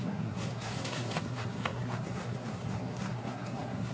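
Black pepper grinder being twisted, giving a run of irregular dry clicks and crackles over a steady low hum.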